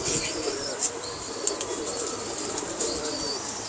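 Domestic pigeons cooing steadily, with faint, short high chirps here and there.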